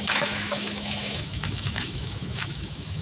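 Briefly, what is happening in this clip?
Wood campfire crackling.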